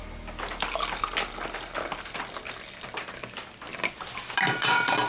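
Liquid poured from a steel vacuum flask into its stainless steel cup, with small clicks of handling the flask. About four and a half seconds in come a couple of sharp metallic clanks with a short ring, as metal is set down on the table.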